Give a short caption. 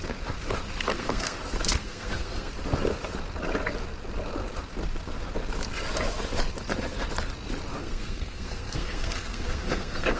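Sunn Shaman XC S2 mountain bike ridden over a rough track: a steady rumble of the tyres with frequent clicks and rattles from the bike.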